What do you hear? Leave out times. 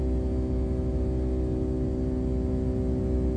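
Boeing 757-200 jet engines heard from inside the passenger cabin: a steady drone of several held tones over a low rumble, holding at one pitch without rising or falling.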